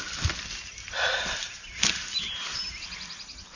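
Footsteps in dry grass and a few sharp knocks from a hunter handling a freshly shot wild turkey and his shotgun, the loudest knock just after the start. A small bird trills faintly in the background near the end.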